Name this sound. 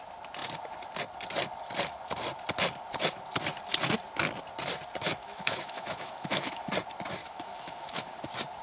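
knife on wood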